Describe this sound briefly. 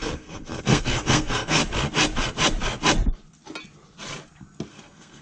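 Hand saw cutting through a bamboo pole in quick back-and-forth strokes.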